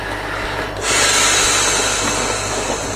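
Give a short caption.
Two long breaths blown by mouth into the valve of an inflatable clownfish pool toy.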